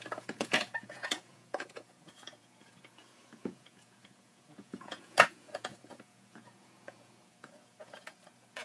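Hard plastic parts of a solar floodlight's housing clicking and knocking as it is handled and worked apart by hand, in irregular clicks, with one sharper knock about five seconds in.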